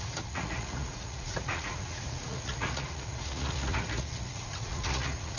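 Running noise in the cab of a Y1 railcar rebuilt with Volvo bus diesel engines: a steady low engine drone, with irregular sharp clicks and rattles over it.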